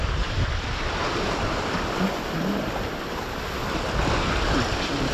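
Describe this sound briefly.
Sea waves surging and foaming over rocks, with wind buffeting the microphone as a low rumble.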